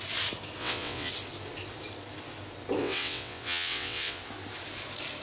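Hands rubbing and gripping bare feet and ankles during a foot massage: soft skin-on-skin swishes in several short bursts, most of them a little past the middle, with a single sharp click about half a second in.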